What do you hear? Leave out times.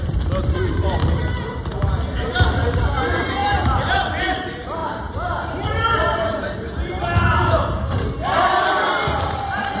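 Basketball being dribbled on a hardwood gym floor, with repeated bounces, under players' voices calling out during play, all echoing in a gymnasium.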